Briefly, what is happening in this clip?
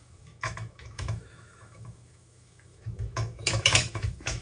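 Irregular clicks and taps of hard model-kit parts being handled and pressed together as an engine-and-gearbox assembly is fitted into a model car's chassis.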